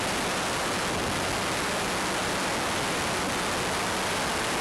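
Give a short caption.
Steady rush of airflow and motor noise picked up by a camera riding on a WOT4 RC model plane in flight, loud and hissy.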